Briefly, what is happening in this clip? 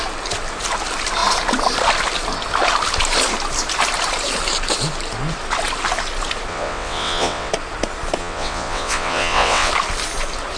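River water splashing and trickling as hands wash in the shallows at the water's edge, with scattered small splashes and knocks.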